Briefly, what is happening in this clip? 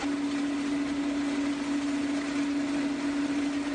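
Steady mechanical hum of the rice-puffing machine's motor and drum, holding one pitch.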